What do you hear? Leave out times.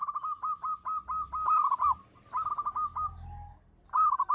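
Zebra dove singing: runs of rapid, quavering coos, each ending in a louder accented note, repeated with short pauses between. Faint high chirps recur in the background.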